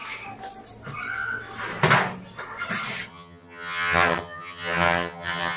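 Kitchen items being handled and moved during a clean-up, heard as a series of short rustling, scraping swells about a second apart.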